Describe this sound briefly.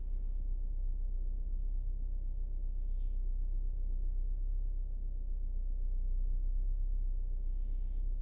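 Steady low rumble of a car heard from inside its cabin.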